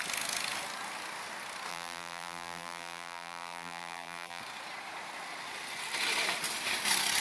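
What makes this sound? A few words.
go-kart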